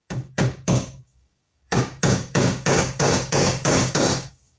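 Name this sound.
hammer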